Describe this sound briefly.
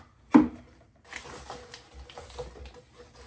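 Cosmetic packaging being handled by hand.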